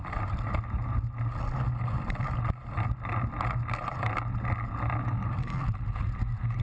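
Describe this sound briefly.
Wind rushing over the microphone of an action camera mounted on a cyclocross bike racing on a dirt and sand course, with constant rattling and knocks as the bike bounces over the rough ground.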